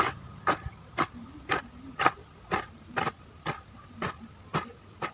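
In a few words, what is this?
ticking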